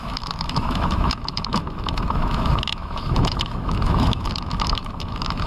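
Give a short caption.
Mountain bike riding on a bumpy dirt trail, heard from a camera mounted on the bike: steady tyre noise with constant small rattles and knocks over the bumps, and wind on the microphone.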